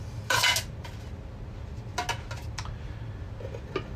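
Thin titanium windscreen sections clinking against a metal pot as they are packed inside it: one ringing metallic clink about half a second in, then a few lighter clicks, and a small tap near the end as the lid is set on.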